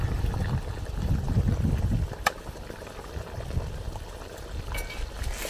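Cooking liquid sloshing and trickling as vegetables are scooped out of a large pan of broth, with one sharp clink of the utensil about two and a half seconds in and a hissing splash near the end.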